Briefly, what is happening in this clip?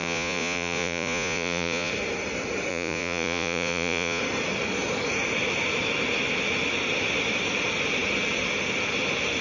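Glassworker's bench torch burning steadily: the oxygen-fed gas flame used for melting glass rods gives a continuous, even hiss.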